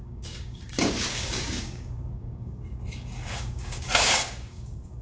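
Steel shovel scraping across a metal sampling plate as it scoops up loose asphalt mix: one longer scrape about a second in and a shorter, louder scrape just after four seconds.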